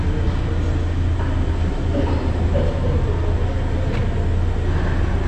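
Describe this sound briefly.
Hyundai Elantra's engine idling with the bonnet open: a steady low hum with a faint mechanical clatter above it.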